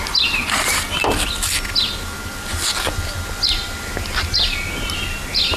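A bird calling repeatedly, short falling chirps about once a second, over a low steady rumble. A few sharp knocks come between about a half and three seconds in, the loudest about a second in.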